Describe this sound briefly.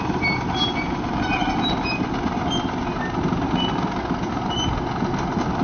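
A small diesel shunting locomotive running steadily as it slowly moves a passenger carriage along the track.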